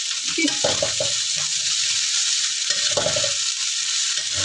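Rice vermicelli and winged beans sizzling steadily in a hot wok, with a spatula scraping and tossing it in a few strokes. The noodles are being fried hard so they catch a little crust on the pan.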